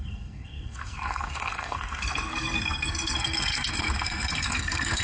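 Water poured from a stainless steel kettle into a paper coffee filter in a pour-over cone, starting about half a second in and growing gradually louder.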